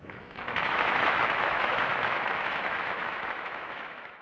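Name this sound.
applause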